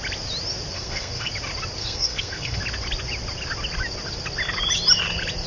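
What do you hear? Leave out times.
Stripe-throated bulbuls calling: repeated short, bright chirping phrases over a steady high insect drone.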